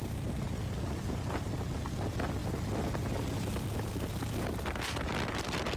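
Motorcycle riding at highway speed, recorded from on the bike: a steady low engine drone under heavy wind buffeting on the microphone, with crackling gusts growing near the end.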